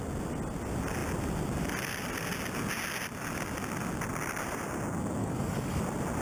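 Wind rushing over the microphone of a pole-mounted camera on a paraglider in flight: loud, steady buffeting that grows a little stronger two to three seconds in.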